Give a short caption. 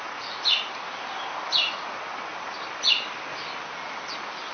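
Birds chirping with short high notes throughout.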